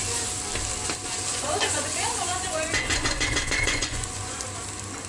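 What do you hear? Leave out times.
Chopped onion and tomato sizzling in oil in a stainless steel pot while a wooden spoon stirs them.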